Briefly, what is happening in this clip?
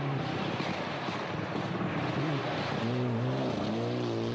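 Mitsubishi Lancer Evolution rally car's turbocharged four-cylinder engine driven hard on a snowy stage, with a constant hiss of tyres and thrown snow.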